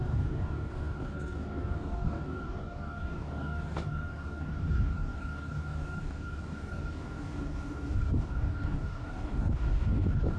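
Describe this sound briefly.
Wind rumbling on the microphone.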